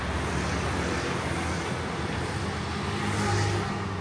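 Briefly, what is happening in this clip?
Street traffic, mainly motor scooters riding past.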